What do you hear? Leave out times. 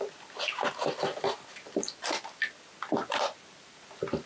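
Wet batik cloth pressed and kneaded by hand in a shallow dye bath lined with plastic sheeting: irregular wet squelches and small splashes.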